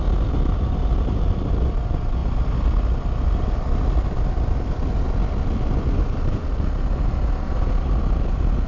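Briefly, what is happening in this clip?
Steady wind rush and road noise at riding speed, picked up by a microphone on a motorcycle helmet's chin bar. Underneath it runs the 2016 BMW R 1200 GS Adventure's boxer twin at an even cruise.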